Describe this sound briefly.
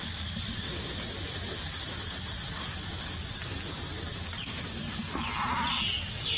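Newborn long-tailed macaque giving short, thin cries a few times.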